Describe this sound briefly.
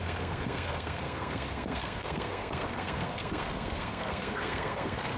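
Welsh cob trotting on the soft dirt footing of a round pen: a steady, fairly faint series of hoofbeats.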